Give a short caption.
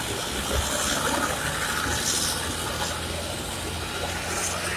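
Steady rushing noise with a low engine hum from idling diesel coaches in a bus yard.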